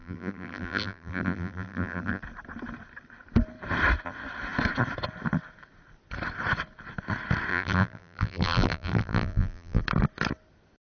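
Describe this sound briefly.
Handling noise from an action camera being fitted onto a head mount.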